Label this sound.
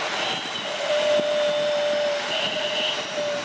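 RC excavator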